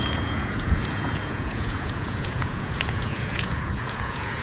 Ames, IA, USA - commercial district traffic